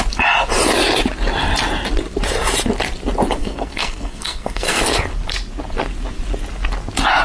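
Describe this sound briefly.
Close-miked biting and chewing of a large spiced pork chop: irregular wet clicks and short bursts of mouth and meat noise, over a steady low hum.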